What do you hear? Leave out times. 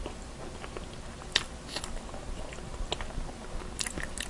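Close-miked chewing of soft cream cheese mochi rice cake, with many short, wet mouth clicks.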